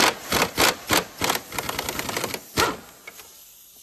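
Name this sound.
ratchet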